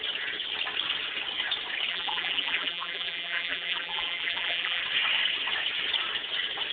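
Water running and splashing in a fish tank, a steady hiss with faint crackling.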